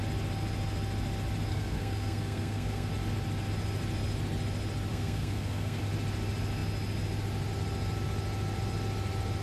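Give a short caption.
Helicopter in flight, heard from inside the cabin: a loud, steady drone of rotor and engine with a strong low hum and a faint steady whine above it.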